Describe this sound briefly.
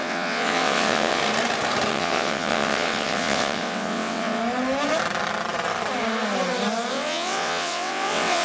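Drag-racing car engines running hard down the strip.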